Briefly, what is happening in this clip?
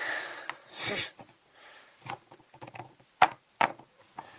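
Littlest Pet Shop plastic toy figures being handled, with irregular light clicks and taps as they are knocked together and set down on a wooden floor.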